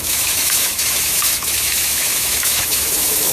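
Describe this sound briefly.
Steady stream of water from a garden hose splashing, broken by frequent irregular sharper splashes as a dog bites and laps at the stream.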